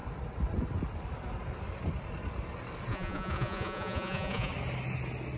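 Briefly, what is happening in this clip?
Small cab-over tow truck driving through a road junction with a car in tow, its engine and tyre noise mixed with passing street traffic. The sound is a steady, fairly loud rumble without breaks.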